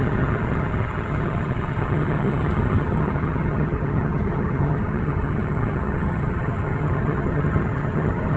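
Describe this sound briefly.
Steady low road rumble of tyres and engine inside a Hyundai Avante (Elantra) cruising on an expressway.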